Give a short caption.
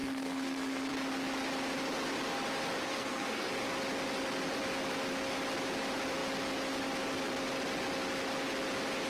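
Large engine-driven generator sets running: a loud, steady engine drone with a constant hum under it.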